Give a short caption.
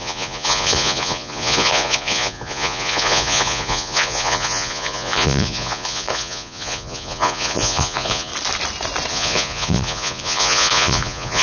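Cardboard box and packaging being handled and opened: irregular crinkling and rustling with a few knocks.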